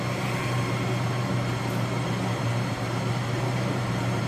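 Steady low hum with a soft hiss of room background noise, unchanging throughout.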